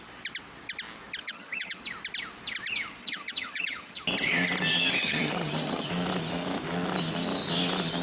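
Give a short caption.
Ruby-throated hummingbird chip calls.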